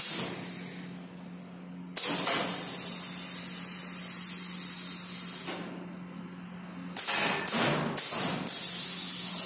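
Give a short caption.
Pneumatic cylinders on a steel rig, driven by solenoid valves, cycling. Sharp metallic clacks come as the valves switch and the pistons hit their stops, some in quick runs of three or four.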